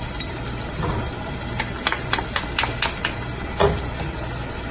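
Light tapping on an aluminium pressure-cooker pan as spice powder is knocked out of a small bowl into it: about eight quick clicks in a second and a half, then one duller knock.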